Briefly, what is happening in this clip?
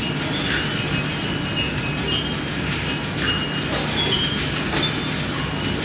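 Small hanging copper cone bells tinkling irregularly, light high metallic pings and clinks scattered through, over a steady low hum.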